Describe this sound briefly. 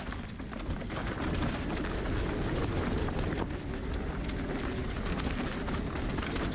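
Mountain bike riding down a dirt trail: wind rumbling on the microphone over tyre noise and the bike rattling and knocking over bumps and rocks.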